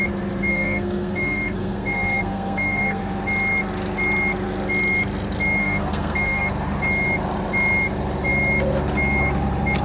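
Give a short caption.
Forklift engine running with its backup alarm beeping steadily in quick, even pulses.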